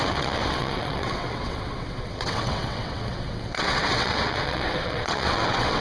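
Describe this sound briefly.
Badminton rackets striking a shuttlecock during a rally.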